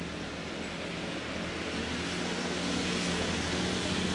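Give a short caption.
Street ambience with a steady low hum of a vehicle engine running.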